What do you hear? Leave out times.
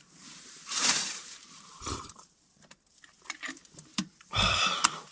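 A drink poured from a thermos flask into its cup and sipped, with small handling knocks.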